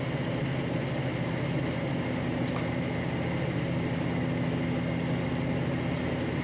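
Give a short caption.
Steady low mechanical hum in the room.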